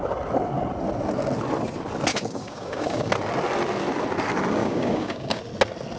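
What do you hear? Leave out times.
Skateboard wheels rolling on concrete, broken by a run of sharp wooden clacks from tricks being popped and landed.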